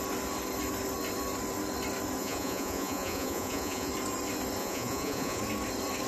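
Steady rushing water noise with a constant low hum from a running steam distillation plant.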